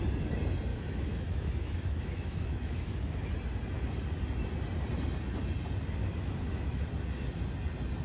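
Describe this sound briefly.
Florida East Coast Railway freight train's hopper cars rolling past close by.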